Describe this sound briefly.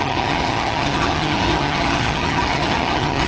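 Steady running of a vehicle engine mixed with wind and road noise, heard on board while driving a rough dirt mountain road.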